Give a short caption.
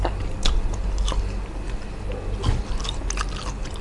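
A person chewing fried fish eaten by hand, sucking and picking the meat off the bones, with lip-smacking: a steady run of small, sharp mouth clicks.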